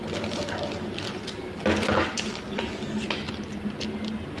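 Clatter of dishes and cutlery: two sharp knocks about one and a half seconds in and scattered lighter clinks, over a low steady hum.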